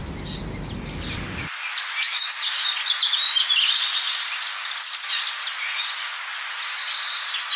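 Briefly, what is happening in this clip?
Small birds chirping and singing.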